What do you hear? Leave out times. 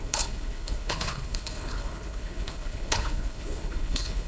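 Irregular light clicks and taps of a thin rod knocking against the inside of a clear acrylic tube as it spreads expanded-polystyrene beads along it.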